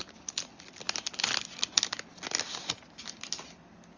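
Foil booster pack wrapper crinkling and tearing as it is pulled open, a run of crackles that stops about three and a half seconds in.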